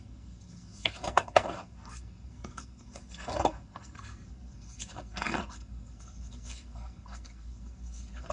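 Pages of a thick photobook being turned by hand, each turn a short papery swish or rustle, a few seconds apart.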